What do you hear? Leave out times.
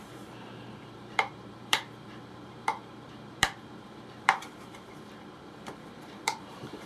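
About seven sharp, irregularly spaced clicks and snaps of an OtterBox phone case being pried apart by hand, as the silicone outer skin is worked loose from the hard plastic shell.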